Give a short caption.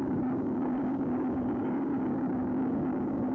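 Many horns blown together by a marching group, making one loud, steady drone that wavers around a single low pitch with a rough, buzzing edge.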